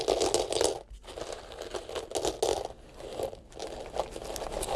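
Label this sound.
beans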